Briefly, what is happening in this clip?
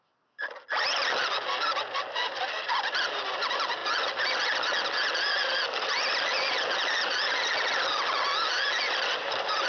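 Small electric motor and gear drivetrain of a LaTrax Teton 4x4 RC truck whining loudly as it drives, the pitch rising and falling with the throttle, heard up close from a camera mounted on the truck.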